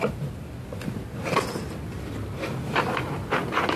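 A few sharp clicks and light knocks of a plastic animal-cracker jar, its lid and the crackers inside being handled by a baby. The loudest knock comes about one and a half seconds in, with a quick run of smaller clicks near the end.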